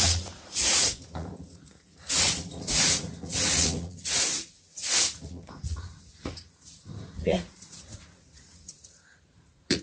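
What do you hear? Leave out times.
Short straw hand broom sweeping a tiled floor.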